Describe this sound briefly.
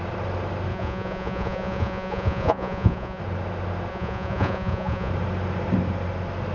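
John Deere 6059T six-cylinder turbo diesel of a Lemco 15000 log loader running steadily while the boom and grapple are worked, with a few short, sharp clunks scattered through.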